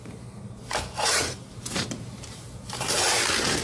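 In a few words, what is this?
snow shovel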